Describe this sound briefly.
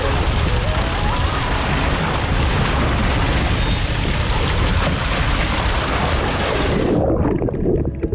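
Strong wind buffeting the microphone over the rush of open sea and a boat underway, with indistinct voices now and then.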